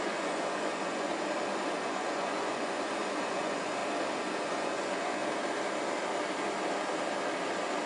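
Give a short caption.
Handheld gas torch flame burning with a steady rushing hiss, heating a clamped stainless steel spoon red hot to soften it for bending.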